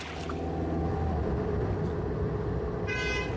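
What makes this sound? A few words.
car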